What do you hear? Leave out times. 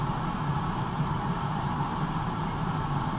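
Steady hiss with a low hum from the blank end of a VHS tape playing on after the programme, unchanging throughout.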